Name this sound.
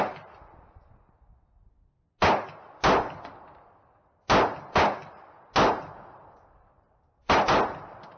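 pistol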